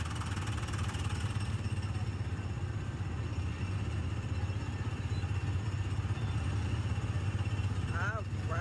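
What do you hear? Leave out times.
Small engine of a go-kart-style ride car running with a steady low drone as it is driven.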